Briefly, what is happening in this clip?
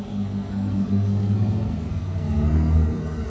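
Engines of lifted UAZ off-road vehicles on big mud tyres revving up and down repeatedly as they crawl through mud and water.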